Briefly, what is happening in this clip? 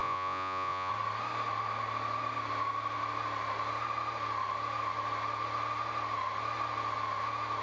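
2019 Yamaha Niken's 847 cc three-cylinder engine starting up and settling straight into a steady idle.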